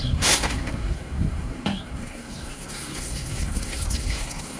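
Water sloshing in a steel pot as pearl millet is rinsed by hand, with a loud splash about half a second in and a smaller one near two seconds. Then the cloudy rinse water is poured out onto a concrete floor, splattering steadily while the grains are held back by hand.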